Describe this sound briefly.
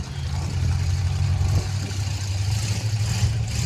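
Car engines running steadily with a low engine note, over a wash of outdoor noise.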